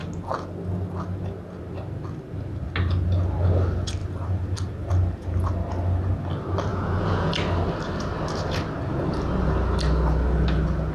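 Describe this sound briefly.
A person chewing a mouthful of spicy pork salad and raw greens close to the microphone, with wet mouth sounds and frequent small smacks and clicks.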